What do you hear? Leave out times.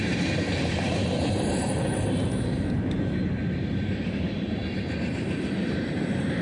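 Freight cars of a BNSF manifest train (boxcars, tank cars, hoppers) rolling past: a steady rumble of wheels on rail.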